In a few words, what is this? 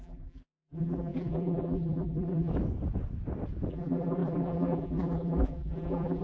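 wind noise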